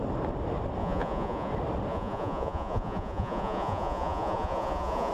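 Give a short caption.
Wind buffeting a board-mounted action camera's microphone at downhill speed, over the rumble of urethane longboard wheels rolling on asphalt. The noise swells and eases with speed.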